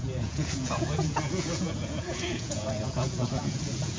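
Indistinct voices: short calls that rise and fall in pitch, several in a row, over a steady low background noise.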